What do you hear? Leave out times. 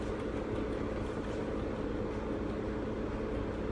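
Electric fan running, a steady hum with a few constant tones.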